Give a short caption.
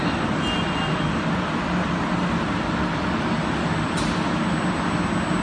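Industrial machinery running steadily.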